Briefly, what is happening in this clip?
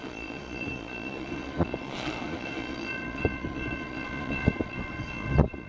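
Freight cars rolling past and away on the track: steel wheels clicking and knocking irregularly over the rail joints, with a steady rumble and a steady high ringing tone.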